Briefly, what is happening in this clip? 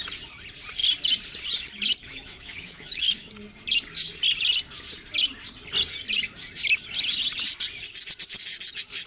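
Budgerigar nestlings begging while being fed, a dense run of rapid, high chirps.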